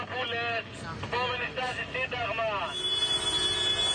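A man calling out over the low rumble of tractors on the road. About three seconds in, this gives way to a steady, held high tone.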